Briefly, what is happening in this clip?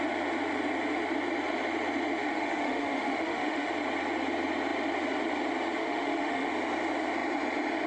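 Loud steady static hiss from the speaker of a 1977 Zenith Chromacolor II portable colour TV tuned to no station, starting abruptly as the set comes on, with a low hum underneath.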